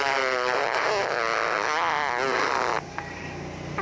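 A seven-month-old baby blowing a raspberry: a long, wet buzz of the lips, wavering in pitch, that stops about three seconds in.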